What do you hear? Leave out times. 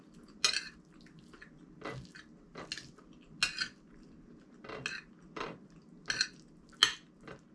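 Metal spoon and fork clinking and scraping against a plate while eating, about a dozen short, sharp clinks at irregular intervals.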